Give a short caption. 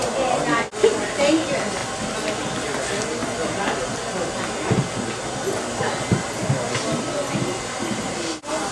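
Indistinct voices talking over a steady hiss, with three brief dropouts in the sound.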